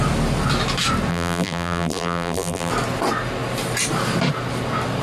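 Plastic courier mailer bag crinkling in several short, sharp crackles as a hand presses and smooths it on a table, over a steady low background hum.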